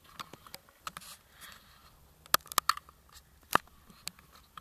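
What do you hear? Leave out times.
Handling noise on a chest-mounted action camera: jacket fabric and harness rubbing and scraping against the camera housing, with scattered sharp clicks and knocks.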